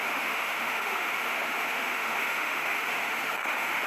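Steady rushing outdoor background noise, with one faint short knock about three and a half seconds in.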